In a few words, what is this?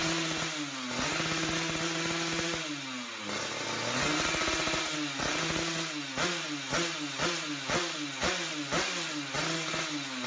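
motorcycle engine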